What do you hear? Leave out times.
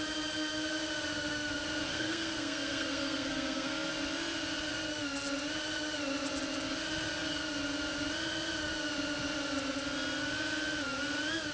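GEPRC CineBot30 3-inch ducted FPV cinewhoop's motors and propellers whining in flight, the pitch wavering with the throttle.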